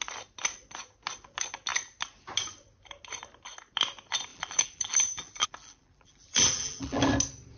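Steel pipe wrenches clinking lightly as they are handled and knocked against other tools: short metallic ticks a few times a second. A louder burst of clatter comes near the end.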